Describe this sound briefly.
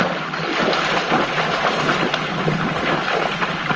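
Small waves lapping and trickling against a wooden pier on a lake, a quiet steady wash of water.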